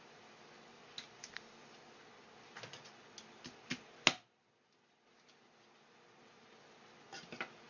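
A kitchen knife and a split grouper head knocking and clicking on a plastic cutting board: a few scattered sharp taps, with one loud knock about four seconds in. A faint steady hum lies underneath.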